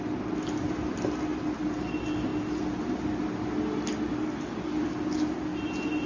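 Bare fingers squishing and mixing rice with cooked bottle gourd greens on a steel plate, with wet mouth sounds of eating and scattered soft clicks, over a steady background hum.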